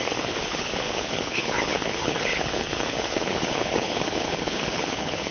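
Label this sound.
rain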